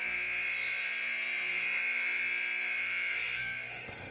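Basketball scoreboard horn sounding one long, steady, high-pitched blast that fades out near the end.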